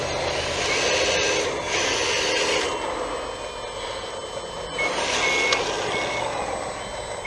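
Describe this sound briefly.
1/14-scale hydraulic RC wheel loader working: its sound unit plays a diesel-truck engine with reversing beeps that come and go, over the wavering whine of its electric hydraulic pump and drive as it reverses and lifts its bucket.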